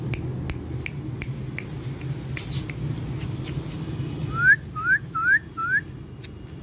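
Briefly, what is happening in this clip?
Rose-ringed parakeets calling.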